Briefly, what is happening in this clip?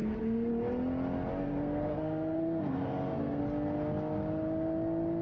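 Inside the cabin of an MKV Toyota Supra.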